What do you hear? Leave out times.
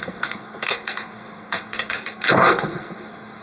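A cat scrabbling into a storage box: an irregular run of short, sharp crackles and scratches.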